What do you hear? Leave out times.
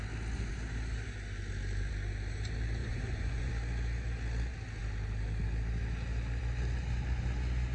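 Tractor engine running loudly.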